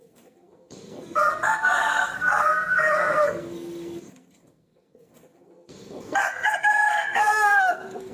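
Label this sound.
rooster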